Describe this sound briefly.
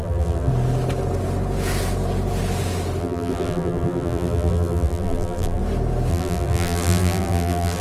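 Vauxhall Corsa engine running at low revs while the car reverses slowly, heard as a steady low hum inside the cabin.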